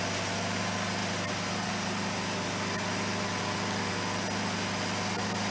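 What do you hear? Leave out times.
Steady low mechanical hum, like a motor running, holding one pitch throughout.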